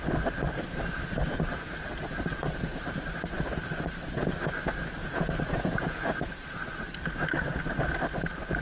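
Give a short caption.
Mountain bike ridden fast along a dirt forest trail.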